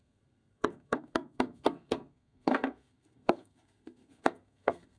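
Sharp wooden knocks from a chisel being struck and worked to prise decorative moulding off a wooden gate. There is a quick run of six, about four a second, then a few more spaced out.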